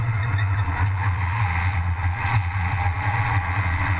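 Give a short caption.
Abarth 500 Assetto Corse race car's turbocharged 1.4-litre four-cylinder engine running hard at racing speed, heard from inside the stripped, roll-caged cabin. The engine note is loud and fairly steady, with tyre and wind noise underneath.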